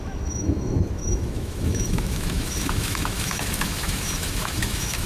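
Heavy rain in the rainforest with thunder rumbling low. From about one and a half seconds in, more and more sharp drips patter, and a faint high chirp repeats about twice a second.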